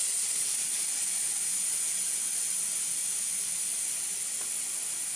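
Steady hiss of air and refrigerant being pushed out of an open line by the refrigerator's running compressor as the system is pumped down toward a vacuum. A faint low compressor hum runs underneath, and the hiss fades slowly.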